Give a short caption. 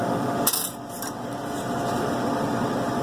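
Steady electrical hum of room equipment.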